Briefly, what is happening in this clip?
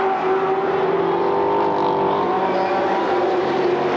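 Pack of late model stock cars racing around the oval, their V8 engines running at high revs. It is a steady din of several overlapping engine notes that shift in pitch as cars come and go, heard from the grandstand.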